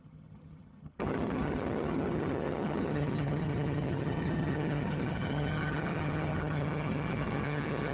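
Nuclear explosion blast on an old film soundtrack: after a low hum, a sudden loud boom about a second in that carries on as a loud, steady rumble.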